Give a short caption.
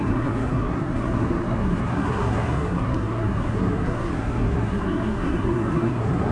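Steady road and engine noise of a moving car, heard from inside the cabin.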